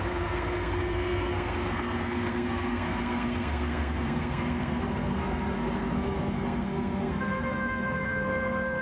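Electric guitar run through a large board of effects pedals, playing a loud, dense drone of noise with several sustained tones layered in. About seven seconds in, a new set of higher held tones comes in over the drone.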